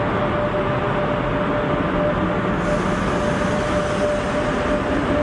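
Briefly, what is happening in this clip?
Class 103 electric locomotive hauling passenger coaches slowly into the platform, its running noise growing steadily louder as it approaches and passes close by, with a steady whine throughout.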